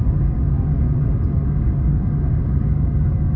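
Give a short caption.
Cabin noise of an Airbus A220-300 on final approach: a steady roar with the hum of its Pratt & Whitney PW1500G geared turbofans.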